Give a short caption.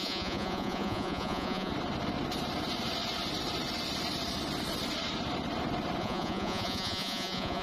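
Homemade bench circular saw with a large blade ripping sengon (albizia) wood, its drive running steadily throughout.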